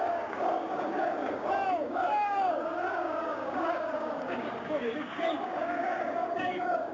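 Football crowd on the terraces, many voices shouting and chanting together.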